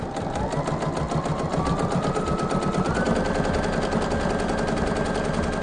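Portable electric sewing machine stitching through two layers of T-shirt fabric: a rapid, even stitching clatter over a motor whine. The whine rises in pitch as the machine speeds up over the first few seconds, then holds steady at full stitching speed.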